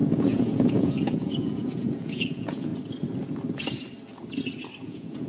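Tennis rally on a hard court: a ball struck back and forth with rackets and bouncing, as a series of sharp knocks over a steady low rumble of outdoor court sound.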